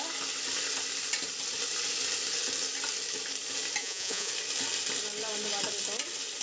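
Hot oil sizzling and spluttering in a pressure cooker while a spoon stirs the frying mixture, with the spoon now and then clicking against the pot.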